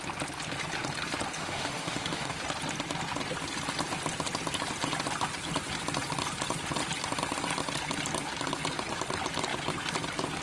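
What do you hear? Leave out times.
Steady, vigorous bubbling and fizzing of water as a 354-plate HHO (hydrogen-oxygen) electrolysis generator puts out gas at high output.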